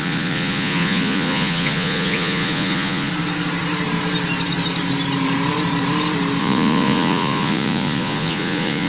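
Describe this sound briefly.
Street traffic on a wet road picked up by a CCTV camera's microphone: a steady hiss and a low hum, with faint wavering pitched sounds over them.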